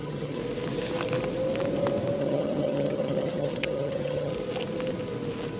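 Sustained eerie drone of a science-fiction soundtrack: a single tone that slowly rises a little in pitch about halfway through and sinks back, over a steady wind-like rumble.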